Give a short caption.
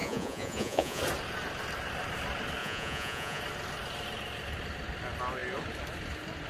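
Tractor running while it pulls a wooden passenger wagon.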